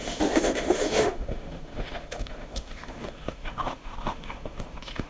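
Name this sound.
eating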